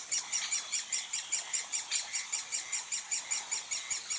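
Woodpecker nestlings calling from inside their nest hole in a tree: an unbroken chorus of high, rapid begging calls, about eight a second.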